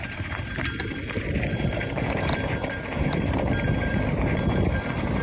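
Mountain bike rolling along a dirt single-track: knobby tyres on dirt and small stones with a constant clattering rattle from the bike, over a low rumble.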